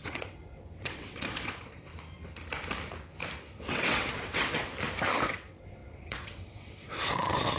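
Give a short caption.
Newspaper rustling and crinkling as a baby grabs and pulls at the pages, in irregular bursts that get louder.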